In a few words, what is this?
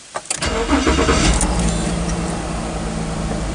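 car engine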